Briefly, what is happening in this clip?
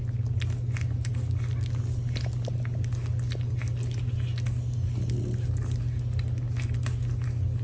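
Week-old French bulldog puppies nursing: irregular wet suckling and smacking clicks over a steady low hum.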